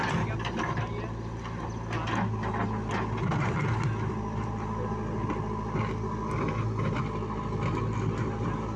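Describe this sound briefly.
JCB 3DX backhoe loader's diesel engine running steadily while its backhoe bucket digs and scrapes through stony soil.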